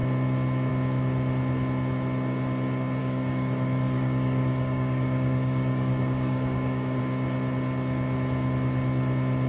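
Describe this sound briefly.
Steady electrical mains hum with a buzz of overtones, unchanging throughout.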